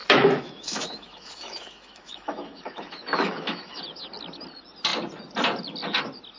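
Padlock and metal fittings on the barred door of a prison wagon being unlocked by hand: an irregular string of metallic clicks and rattles.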